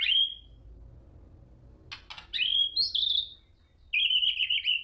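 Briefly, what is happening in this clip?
White-rumped shama singing.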